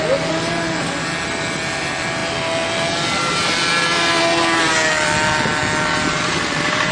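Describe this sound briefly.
Radio-controlled Yak-54 model airplane's engine and propeller buzzing steadily as it takes off and flies, its pitch wavering up and down.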